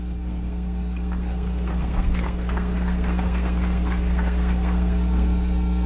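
Loud, steady electrical mains hum with a ladder of overtones. Light, scattered hand clapping from a few people runs over it from about one to five seconds in.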